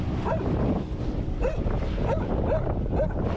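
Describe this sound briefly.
A dog barking in short yelps over steady wind rumble on the microphone aboard a sailboat.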